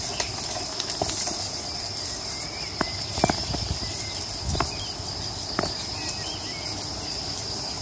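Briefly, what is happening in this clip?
Steady high insect chirring, with scattered light knocks and rustles from goats stepping and browsing among twigs and grass.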